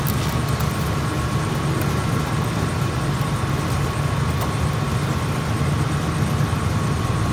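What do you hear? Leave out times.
Steady low mechanical hum of city rooftop machinery and traffic.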